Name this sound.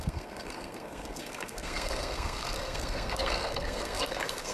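fish splashing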